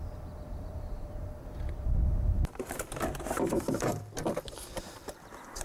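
A low outdoor rumble with a faint steady hum. About two and a half seconds in, a quick run of knocks, scuffs and clatter from a field crew moving about and handling metal sensor stands.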